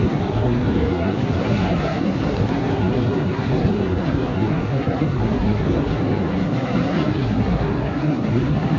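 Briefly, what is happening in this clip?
Tugboat under way: a steady low rumble of its engine mixed with the churning of the propeller wash behind the stern, with wind on the microphone.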